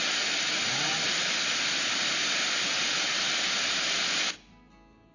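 Loud, steady FM radio static from the small waterproof Bluetooth speaker's built-in FM tuner, with no station tuned. It cuts off suddenly about four seconds in as the radio starts scanning for stations, leaving it much quieter.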